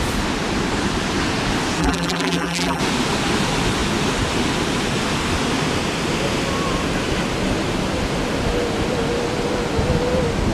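Waterfall rushing with a steady, even roar of falling water.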